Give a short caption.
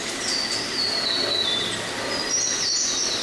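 Many small birds chirping faintly and almost without pause over a low steady hum.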